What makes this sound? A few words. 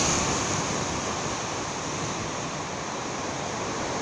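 ocean waves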